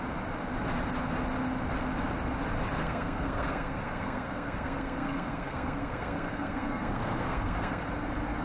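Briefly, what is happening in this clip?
Interior ride noise of a 2018 Nova Bus LFS diesel transit bus under way: a steady drivetrain hum over road noise.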